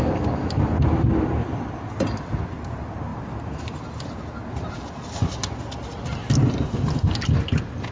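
Car battery being shifted and worked out of its well: dull knocks and scrapes of the battery case against the surrounding bracket and trim, with a couple of thuds about half a second in and a run of knocks near the end.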